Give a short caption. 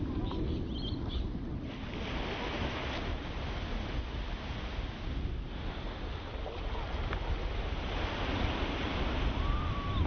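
Surf washing onto a beach, with wind rumbling on the microphone.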